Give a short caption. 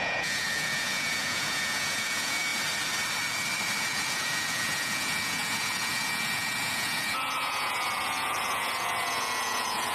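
Su-35S fighter's twin turbofan jet engines running loudly with a steady high whine over the rushing noise.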